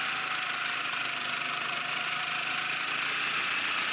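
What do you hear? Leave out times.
Racing kart engine running hard through laps, heard from the kart.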